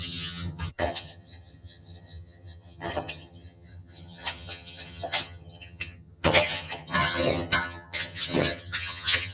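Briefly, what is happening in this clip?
Metal plates and pots being scrubbed with a scouring pad.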